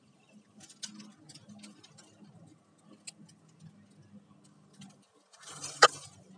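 Dry bamboo twigs and papery leaf sheaths crackling and rustling as they are pulled and broken away by hand. Near the end there is a louder rustle with one sharp crack.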